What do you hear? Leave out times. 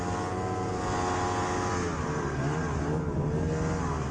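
Ski-Doo snowmobile engine being ridden, revving up and down with the throttle.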